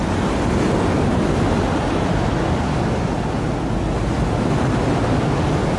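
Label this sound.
waves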